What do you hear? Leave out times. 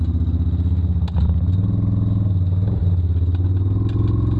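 Can-Am Outlander ATV engine running as the ATV drives over rough ground towing a forestry trailer, the engine speed rising and dipping a few times, with scattered rattles and knocks from the trailer and chassis.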